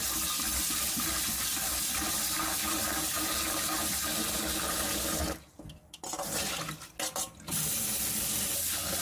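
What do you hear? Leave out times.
Kitchen tap running into a stainless steel bowl of shredded potato in a steel sink while hands swish and rinse the strips to wash off starch.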